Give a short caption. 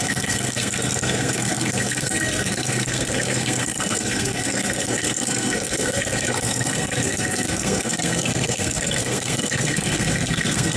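Aquarium aeration bubbling: a steady trickle of water with many small bubble pops as air rises and breaks at the water surface.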